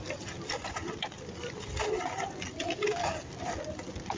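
Dry sand-and-cement lumps crushed and crumbled by bare hands: irregular gritty crackles and crunches as the lumps break, with loose dry grit spilling down.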